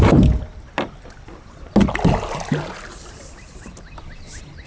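Kayak paddle being handled, with a few sharp knocks of the paddle against the plastic kayak hull about a second apart and water splashing and dripping between them.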